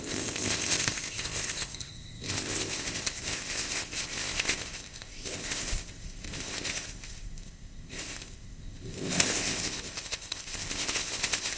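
RC rock crawler with a brushed electric motor crawling over rock and dry leaves: crackling and crunching of the tyres on the leaves in short spurts, with brief stops between them.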